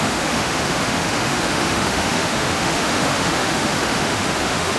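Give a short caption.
River whitewater cascading over rock ledges at the upper drop of a waterfall: a steady, even rush of falling water that does not change.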